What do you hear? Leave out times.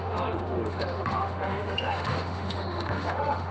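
Basketball game in progress: players' and onlookers' voices calling out across the court, with a few sharp, irregular thuds of the ball bouncing on the concrete, over a steady low hum.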